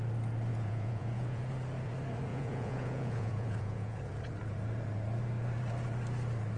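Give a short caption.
A vehicle engine running steadily at low speed while driving, its low drone wavering slightly.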